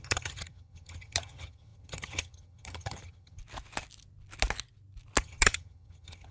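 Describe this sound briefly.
Salt and pepper being dispensed.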